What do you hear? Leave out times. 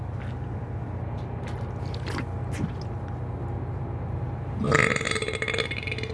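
Burping from men drinking beer, over a steady low rumble inside a moving truck trailer, with scattered small knocks and clicks.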